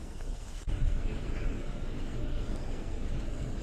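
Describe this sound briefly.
Steady low rumble of wind and water around a small inflatable boat on a river.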